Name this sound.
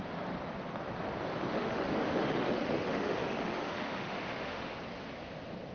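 ocean surf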